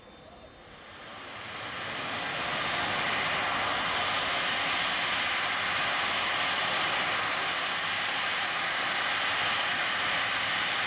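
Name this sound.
jet engine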